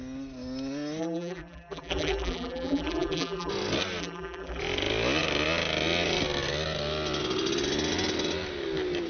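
Honda CR500's single-cylinder two-stroke engine running up close and being revved, its pitch rising and falling, with a second dirt bike running alongside; the sound gets louder about one and a half seconds in. The CR500 won't hold an idle, which the rider puts down to the weather or to the engine being badly loaded up.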